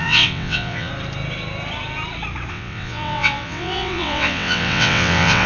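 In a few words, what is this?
poultry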